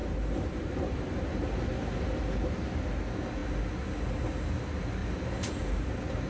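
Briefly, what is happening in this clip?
Locomotive running along the line, heard from inside its cab: a steady low rumble and hum, with a few short high squeaks.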